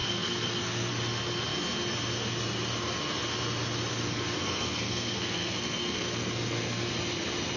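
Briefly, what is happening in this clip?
PVC foam board extrusion line running.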